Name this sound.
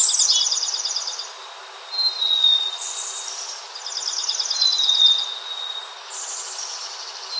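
songbird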